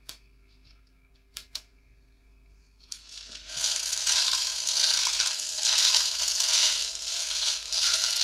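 Loose Lego pieces tumbling and rattling inside the turning plastic mixer drum of a Lego Technic concrete mixer truck: a heck of a racket. A few light clicks come first, then the rattle starts about three and a half seconds in and keeps going.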